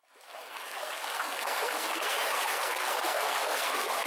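Flowing stream water, fading in about half a second in and running steadily, with small trickles.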